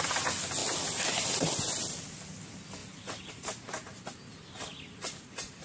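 A sharp crack as a long-pole harvesting sickle pulls through an oil palm frond, then about two seconds of rustling palm leaves that die away. After that, scattered light ticks and knocks from the pole against the fronds, over a steady high insect buzz.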